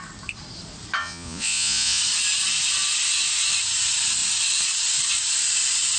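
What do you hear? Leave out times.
Angle grinder running with a steady, high-pitched whine, grinding the edge of a brass sheet channel held against its disc.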